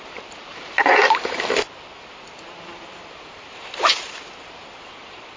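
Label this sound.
water splashing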